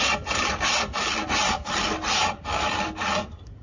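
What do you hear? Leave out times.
Hand saw cutting wood in rapid, even back-and-forth strokes.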